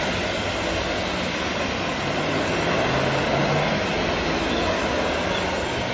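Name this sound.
airplane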